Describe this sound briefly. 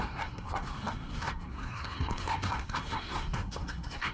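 A freshly landed walleye flopping on wet ice, a rapid, irregular run of slaps and knocks.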